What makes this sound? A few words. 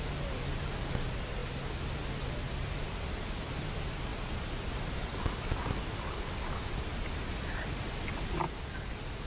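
wind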